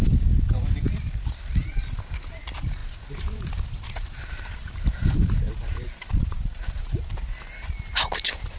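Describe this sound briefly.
Wind buffeting a phone microphone: a low rumble that rises and falls in gusts, with a few sharp clicks.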